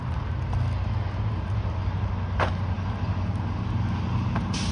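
Steady road-traffic noise of cars going by, a continuous low rumble, with a short hiss near the end.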